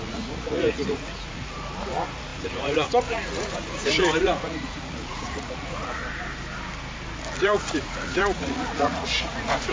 Nages Maison de Payrac
Fête paysanne Maison de Payrac, démonstration de travail de Border, chiens de troupeaux.
Nages, France, 13 August 2011